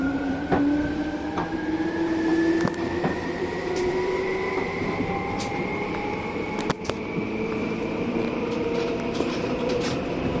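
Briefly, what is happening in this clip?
Seibu Ikebukuro Line electric commuter train heard from inside, accelerating away from a station.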